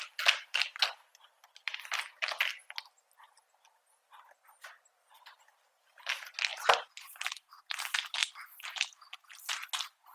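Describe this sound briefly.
Paint roller working wet epoxy coating on a concrete floor.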